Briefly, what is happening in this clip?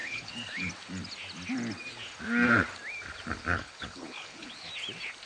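Hippopotamus bulls grunting in repeated deep, pulsing calls during a territorial standoff.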